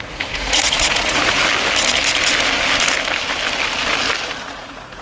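Mountain bike tyres crunching and crackling over a dry dirt singletrack as two riders pass close by. The sound builds within the first second and fades away after about four seconds.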